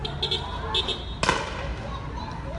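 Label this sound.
bang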